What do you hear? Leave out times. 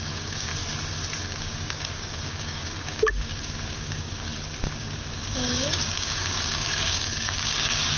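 Beef steak sizzling in a hot frying pan.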